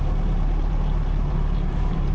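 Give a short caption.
Safari vehicle's engine idling, a steady low hum.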